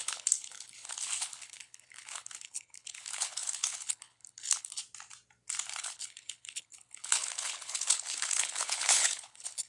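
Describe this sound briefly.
Thin plastic packaging bags crinkling in irregular bursts as they are handled and opened.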